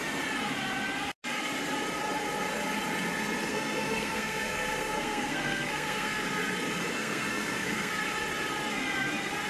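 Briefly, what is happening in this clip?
Steady, high-pitched whine of a fast-running motor, its pitch dipping slightly now and then.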